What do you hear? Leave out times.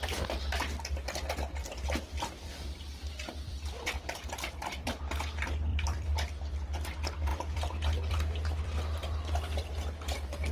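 A pig eating liquid kitchen slop from a trough: wet slurping and chewing with many short smacks.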